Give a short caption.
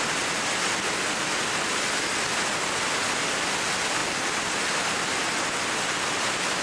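Choshi Otaki, a broad waterfall, pouring into its plunge pool: a loud, steady rush of falling water that stays even throughout, without a break.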